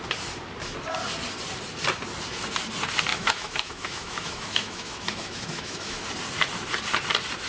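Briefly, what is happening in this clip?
Hands rubbing and smoothing paper flat against a notebook cover on a table.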